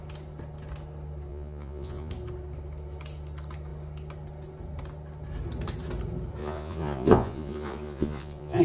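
Light clicks and taps of hands handling a cardboard screen-protector box and picking at its seal tabs, with a couple of louder knocks near the end, over a steady low hum.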